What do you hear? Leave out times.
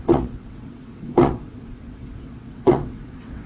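Five sharp, unevenly spaced clicks of small steel screws being set down on a hard tabletop, the last two close together.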